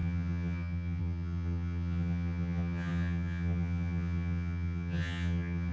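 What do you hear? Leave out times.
Boeing 777-300 cabin noise while taxiing: its Rolls-Royce Trent 800 engines at idle and the airframe rolling give a steady low rumble under a thin, steady high whine.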